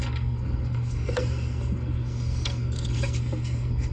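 A few faint ticks and small handling noises from hands twisting and joining headlight harness wires, over a steady low hum.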